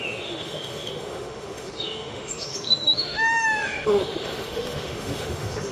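Birds chirping and calling outdoors: a few short chirps and pitch glides, then an arched call with a rising-then-falling pitch about three and a half seconds in, over a steady background hiss. A few sharp clicks sound just before the arched call.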